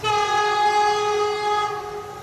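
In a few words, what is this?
train horn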